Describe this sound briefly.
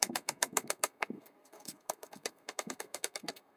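Kitchen knife chopping canned peach halves into small cubes on a plastic cutting board.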